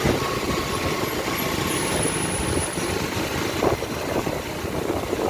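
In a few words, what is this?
motorcycle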